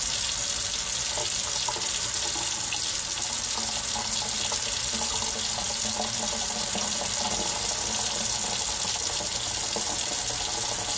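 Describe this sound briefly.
Kitchen faucet running steadily into a stainless steel sink, the stream splashing over a fountain pen and hands as the pen is rinsed clean of ink.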